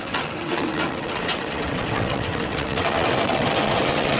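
Freight train of tank wagons starting to roll: scattered knocks and clanks from couplings and running gear, with the sound growing louder and steadier about three seconds in as the train picks up.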